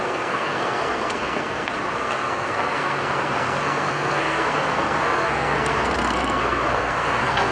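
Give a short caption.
Road traffic: a steady rush of passing cars' tyres and engines.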